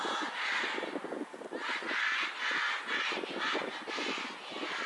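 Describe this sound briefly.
A large group of students in a cheer stand shouting and chanting together, in a string of short shouts.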